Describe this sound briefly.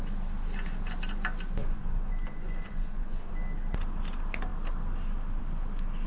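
Scattered small metallic clicks and rattles of hand tools and a bike drive chain, as the rear axle nut is loosened and the chain is worked off with pliers.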